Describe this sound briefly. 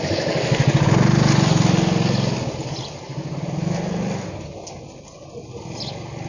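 A motor vehicle's engine passing close by.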